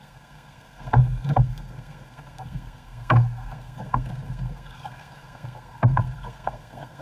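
Kayak paddle being handled and stroked, knocking against the plastic hull, with water sloshing. A handful of sharp knocks, the loudest about a second in and just after six seconds.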